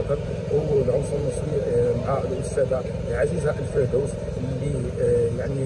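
A man speaking continuously into a handheld microphone, over a steady low rumble.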